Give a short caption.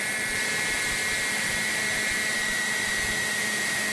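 Radio-controlled flying wing's motor and propeller running in flight, heard loud and close from a camera on the wing: a steady high whine whose pitch drifts slightly with the throttle, over a dense rush of wind and propeller noise.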